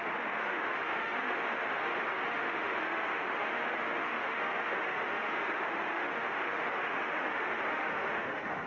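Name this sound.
applause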